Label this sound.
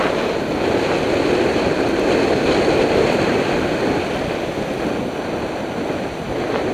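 wind noise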